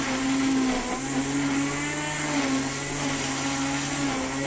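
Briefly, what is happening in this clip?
Brushcutter (string trimmer) engine running at high speed, its pitch wavering up and down as it cuts grass.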